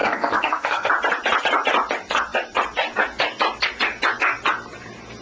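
A few people clapping by hand, irregular and quick, stopping about five seconds in.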